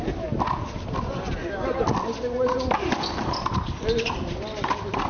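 People talking, with several sharp slaps of a big rubber handball striking the concrete court walls and floor.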